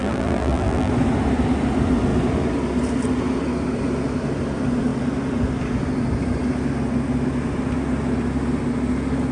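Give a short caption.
JCB backhoe loader's diesel engine running under load as the machine drives and grades a rough dirt road.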